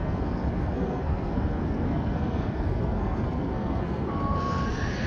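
Steady low background roar, with a thin high steady tone coming in about four seconds in.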